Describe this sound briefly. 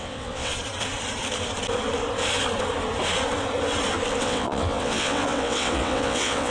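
Honey bees buzzing steadily around an opened log hive as the honeycomb is pulled out, with scattered short clicks and rustles throughout.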